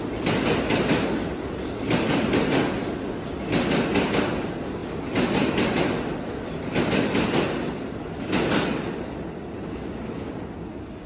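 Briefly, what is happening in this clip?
New York City subway train running past on the far track.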